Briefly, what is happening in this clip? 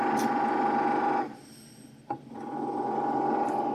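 Electric power tool from a house renovation running with a steady high whine.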